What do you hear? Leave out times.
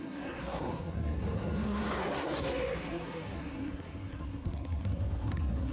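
USAC Silver Crown race car engines running at speed past the dirt track's edge.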